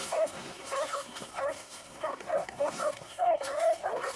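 A pack of beagles baying on a rabbit's trail: several hounds at once, with short overlapping cries following one another and one longer drawn-out cry about three and a half seconds in.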